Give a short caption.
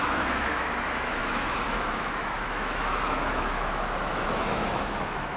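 Road traffic.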